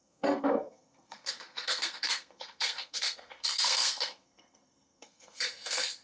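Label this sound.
plastic bag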